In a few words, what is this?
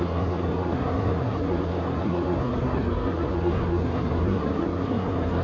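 machine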